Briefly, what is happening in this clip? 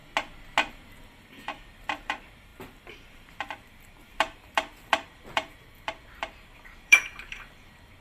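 Steel spoon clicking against bread and a ceramic plate while spreading butter on a bread slice.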